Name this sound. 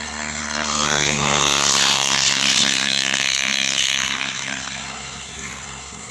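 engine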